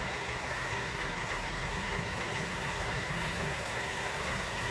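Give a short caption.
Steady motor sound running throughout.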